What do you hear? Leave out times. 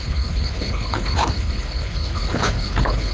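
Night chorus of crickets: steady, high-pitched pulsing trills, with a few scattered faint clicks and knocks.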